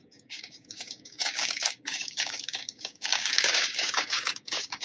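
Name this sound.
plastic bag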